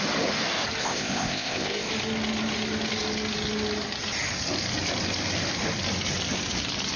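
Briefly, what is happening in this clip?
High-pressure water jet from a pressure-washer lance hissing steadily as it blasts mud off a truck tire and steel wheel. The hiss changes in tone a few times as the spray moves over the tire, rim and wet ground.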